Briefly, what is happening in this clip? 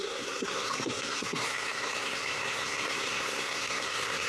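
Duck pieces and marinade sizzling in a hot steel pot over a wood fire, a steady hiss that slowly grows louder.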